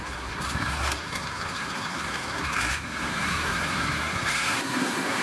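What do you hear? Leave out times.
Perkins diesel engine of a Claas Dominator 86 combine harvester running.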